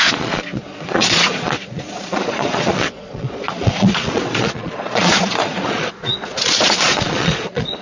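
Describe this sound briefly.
A car tyre rolling over and crushing small objects: a plastic Tic Tac box, gummy worms on a paper plate, a styrofoam block.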